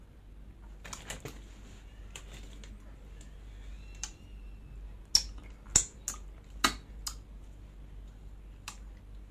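Sharp cracks and snaps of a Magnum ice cream bar's hard chocolate shell being bitten and chewed close to the microphone: a few small ones at first, then a cluster of about five loud cracks around the middle.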